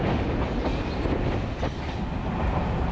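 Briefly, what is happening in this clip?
Electric multiple-unit local train running at about 80 km/h, with a steady rumble and wheels clattering over the rail joints.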